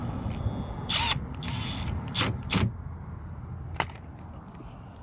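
Cordless drill-driver with a Torx bit snugging up the T30 screw that holds a car's door handle: a short high motor whine, then a brief louder burst and a few sharp clicks and knocks.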